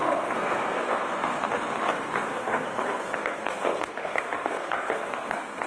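Several people running on stone paving: a rapid, irregular patter of sharp footfalls over a steady hiss.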